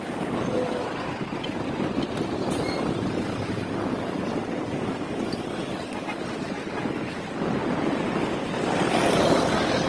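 Steady outdoor rushing noise, swelling loudest about nine seconds in.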